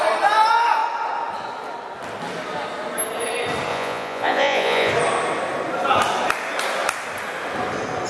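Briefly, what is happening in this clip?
Basketball bouncing on a hardwood court floor during a game.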